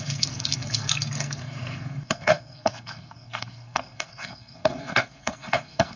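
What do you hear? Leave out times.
Vegetable peeler scraping strips of skin off a bottle gourd.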